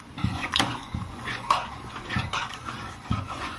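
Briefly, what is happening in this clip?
A spoon stirring liquid payasam in an aluminium pressure-cooker pot, with scattered light scrapes and taps against the metal.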